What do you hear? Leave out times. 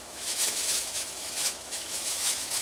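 Thin plastic shopping bag crinkling and rustling in the hands as it is unwrapped, in a string of uneven bursts.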